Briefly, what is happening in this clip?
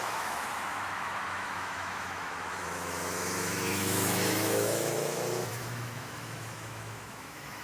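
Downtown street traffic with a steady hum.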